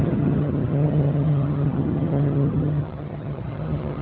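Boeing 737 freighter's jet engines at takeoff power during the takeoff roll, a steady rumble that eases a little about three seconds in.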